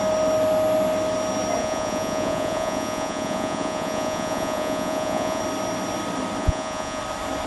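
Canister vacuum cleaner running steadily, a constant motor whine over the rush of air through the hose. A single short low thump about two-thirds of the way through.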